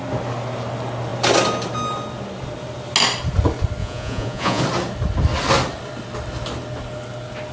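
An oven door clacks open about two and a half seconds in, followed by knocks and scrapes as the metal rack and baking sheet are pulled out of the oven, over a steady low hum.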